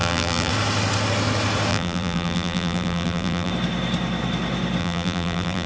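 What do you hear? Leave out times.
John Deere S790 combine harvester running under load as it harvests: a steady diesel engine and threshing drone.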